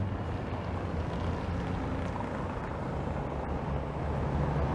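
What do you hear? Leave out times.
Road traffic on a busy city avenue: a steady, even rumble of passing cars.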